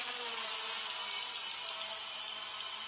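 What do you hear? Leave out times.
Homebuilt quadcopter's motors and propellers whirring in flight, with a steady high whine over a lower pitch that wavers up and down as the throttle changes.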